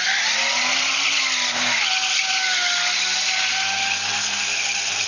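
Pontiac Grand Prix GTP's supercharged 3.8-litre V6 held at high revs while its front tyres spin on wet pavement in a burnout, giving a steady hiss of spinning, skidding tyres. The engine note dips slightly about two seconds in.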